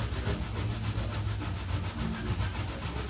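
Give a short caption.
Water running steadily from a bathroom tap into the basin: an even rushing with an uneven low rumble.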